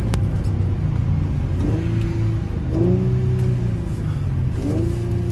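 Nissan VQ35DE 3.5-litre V6 with its intake heard from inside the car, running under way. The revs rise quickly three times and hang briefly each time before dropping away.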